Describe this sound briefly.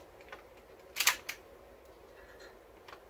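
A few sharp, separate clicks and knocks from a black pistol being picked up and handled among gear on a shelf.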